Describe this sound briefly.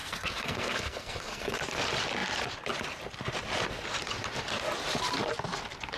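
Cardboard box being opened by hand: flaps pulled back and scraped, with continual rustling and crinkling of the packing inside and scattered sharp clicks.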